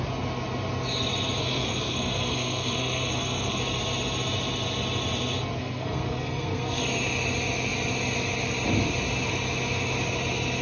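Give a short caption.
2019 Okuma Genos L3000-E CNC lathe running, its spindle turning a metal bar with a steady hum while the turret's tool cuts.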